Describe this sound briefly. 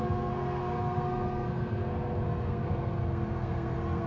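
Yamaha MT-10's crossplane inline-four (CP4) engine under way, heard from the rider's seat.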